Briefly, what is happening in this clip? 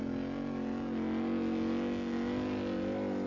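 Formula Offroad car's engine at full throttle climbing a steep sand hill.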